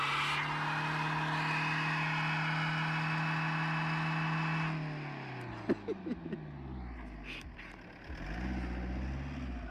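Alfa Romeo 156 doing a burnout: the engine is held at steady high revs while the tyres spin with a harsh hiss. About five seconds in the revs fall away and the engine runs lower, with one short rise and fall in revs near the end.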